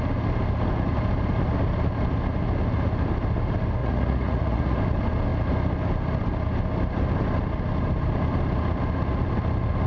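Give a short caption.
Harley-Davidson V-twin motorcycle engine running steadily at highway cruising speed, heard from on the bike as an even, low drone that does not change pitch.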